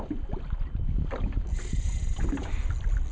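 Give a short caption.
Wind buffeting the microphone with a steady low rumble, while small waves slap and splash against the side of a small fishing boat.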